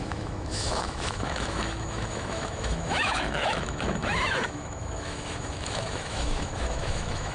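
Nylon tent rainfly being handled and pulled over a dome tent: fabric rustling, with a loud rasping zip about two and a half seconds in that lasts a second and a half.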